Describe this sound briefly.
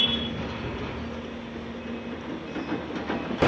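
Caterpillar 336 hydraulic excavator's diesel engine running as it loads a tipper truck.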